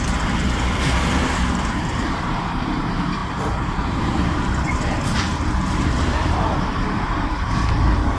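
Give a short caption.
Diesel engine of a large coach bus running with a steady low rumble as the bus pulls slowly forward out of a gateway.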